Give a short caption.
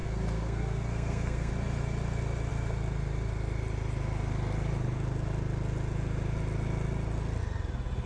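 Bajaj Dominar 400's single-cylinder engine running steadily on the move.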